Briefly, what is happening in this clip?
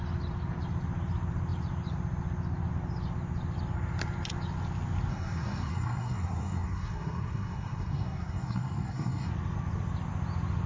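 Wind buffeting the microphone as a steady low rumble.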